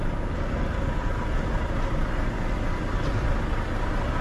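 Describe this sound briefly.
Steady low rumble of a large road vehicle's engine and road noise.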